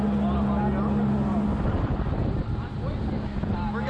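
Motorboat running under way: a steady engine hum over the rush of wind and water, with wind on the microphone. The hum drops back a little under two seconds in, leaving mostly the wind and water rush, with faint voices.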